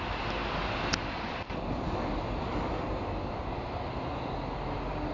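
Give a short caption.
Airbus A319-132's two IAE V2500 jet engines running at taxi power: a steady rumble and hiss.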